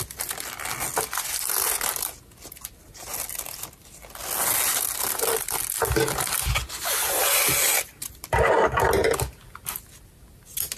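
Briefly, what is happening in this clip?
Gift-wrapping sounds.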